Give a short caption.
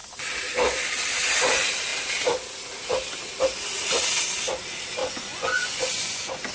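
Ridable miniature-railway steam locomotive starting away.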